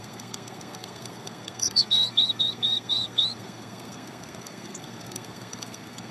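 A chickadee giving its chick-a-dee call, about two seconds in: a high falling opening note, then about seven quick, evenly repeated lower 'dee' notes, lasting about a second and a half.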